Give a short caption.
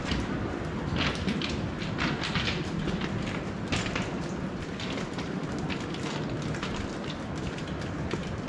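Steady hiss of running water in a limestone resurgence cave.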